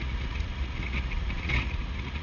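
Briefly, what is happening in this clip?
Motorcycle engine running steadily at road speed, mixed with wind rushing over the microphone.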